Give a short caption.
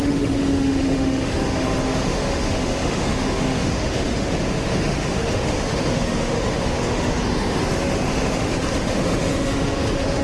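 Motorcycle engine running at a steady cruising pitch over a heavy rush of wind and road noise.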